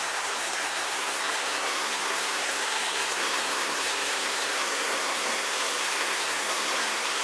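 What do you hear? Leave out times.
Decorative fountain splashing steadily, a ring of thin water jets and a central bubbling jet falling into its basin in an even, unbroken hiss.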